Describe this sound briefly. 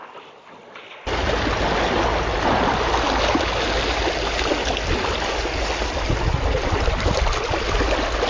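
Sea water washing against a rock seawall, with wind rumbling on the microphone.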